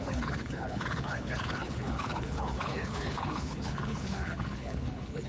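A horse's hoofbeats on turf as it canters between jumps, repeated strikes, with voices in the background.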